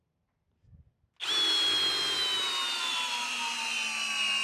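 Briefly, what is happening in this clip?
Hercules cordless hammer drill in its low, high-torque speed driving a 5/8 by 10-inch lag screw into a log.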